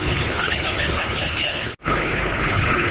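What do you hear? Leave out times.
Engine and road noise of a moving bus heard from inside the cabin, a steady low rumble.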